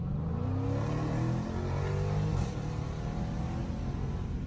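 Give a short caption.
Dodge Challenger Scat Pack's 6.4-litre HEMI V8 under hard acceleration, heard from inside the cabin. The revs climb and drop back at quick upshifts.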